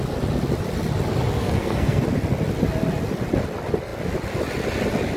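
Wind buffeting the microphone over the steady rumble of slow street traffic, cars and motorbikes.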